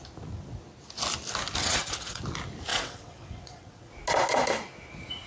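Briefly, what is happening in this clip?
Plastic bag of powdered sugar crinkling as it is handled and set aside.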